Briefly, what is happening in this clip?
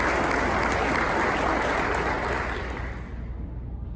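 Audience applauding.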